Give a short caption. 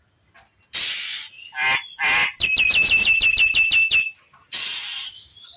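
Nias hill myna calling loudly in a varied series: harsh squawks.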